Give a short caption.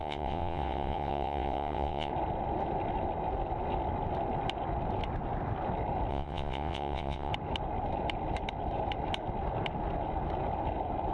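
A bicycle being ridden along a path, picked up by a GoPro action camera: a steady, loud rumble of wind and tyre vibration, with frequent small clicks and rattles.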